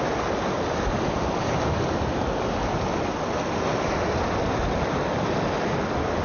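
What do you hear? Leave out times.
Steady rushing of a fast mountain stream running high and muddy, its current churning white over the rocks.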